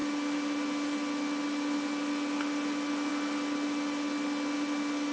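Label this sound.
hum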